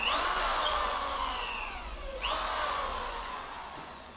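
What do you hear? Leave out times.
Corded electric drill boring a long pilot hole down through a wooden rocking-chair rocker. Its whine dips and rises in pitch as the bit loads up in the wood.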